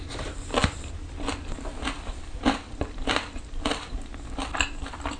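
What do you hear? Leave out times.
A person chewing a mouthful of cracker topped with smoked oyster, cucumber and cheese, picked up close by a clip-on microphone.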